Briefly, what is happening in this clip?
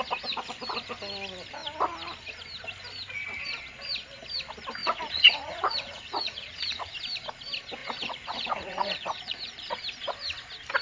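Roosters clucking on and off.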